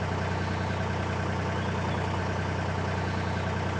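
Narrowboat's diesel engine running steadily at cruising speed, an even low drone.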